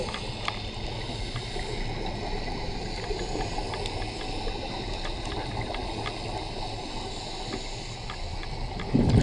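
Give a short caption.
Underwater sound of a scuba diver's breathing.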